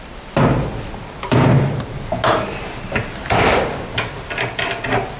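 Sharp metal clunks and clicks from a steel common rail injector clamping device being handled: its head swung round and its clamps set. About four louder knocks come roughly a second apart, starting about half a second in, followed by lighter clicks.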